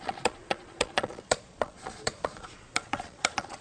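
Hand ratchet wrench clicking in a quick, uneven series of sharp ticks, about four a second, as it tightens fuel-rail bolts down to 9 Nm. The bolts are cutting their own threads into the unthreaded inserts of a plastic intake manifold.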